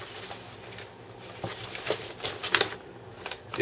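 Sheets of paper rustling in a series of short bursts as they are handled and leafed through.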